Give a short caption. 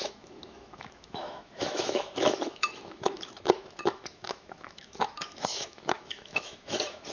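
Close-up eating sounds: chewing and crunching of chewy-crisp dried shredded papaya taken with rice porridge, with a few louder, longer rushes from sips at the bowl's rim.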